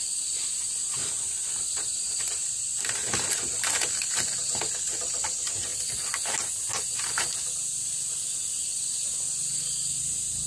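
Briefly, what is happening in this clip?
Steady, high-pitched chorus of insects such as crickets.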